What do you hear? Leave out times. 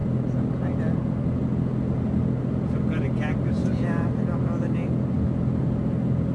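Steady engine and tyre drone heard inside a vehicle's cabin while cruising on a highway.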